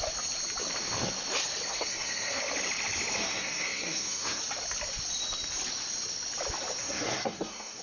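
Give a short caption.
Steady high buzzing of a rainforest insect chorus.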